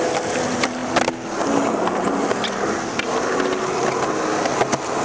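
Skateboard wheels rolling steadily over smooth concrete, with a sharp clack of the board about a second in and another near the end.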